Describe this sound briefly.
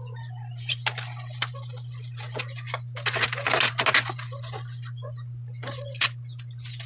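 Scattered clicks and knocks of plastic ceiling fan blades and the fan's motor housing being handled and wiped with a cloth, over a steady low hum.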